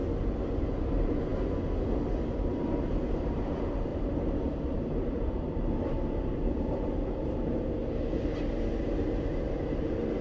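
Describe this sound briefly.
Regio 2N electric multiple unit running along the line, heard from the driver's cab: a steady rumble and rolling noise with a constant whine.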